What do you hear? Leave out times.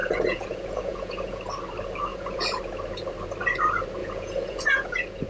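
Soft, scattered taps of a damp makeup sponge being dabbed over the face, over a faint steady hum.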